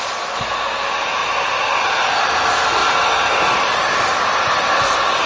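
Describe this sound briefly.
Handheld heat gun blowing steadily as it heats a vinyl ATV seat cover so the vinyl will stretch.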